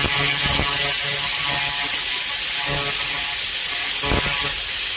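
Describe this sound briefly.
300 W pulsed laser cleaning head ablating grime and rust from a cast metal housing.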